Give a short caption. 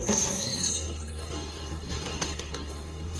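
LNG-powered automated side-loader garbage truck running, its hydraulics whining as the lifting arm works a yard-waste cart.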